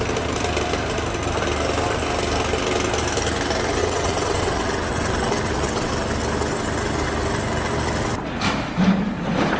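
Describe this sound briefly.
Construction-site street noise: a heavy engine running steadily for most of the stretch.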